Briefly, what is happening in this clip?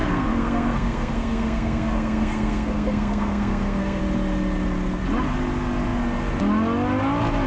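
Lamborghini Gallardo's V10 engine heard from inside the cabin, pulling under acceleration and cruising: its pitch climbs and drops back several times at the gear changes, holding steady in between.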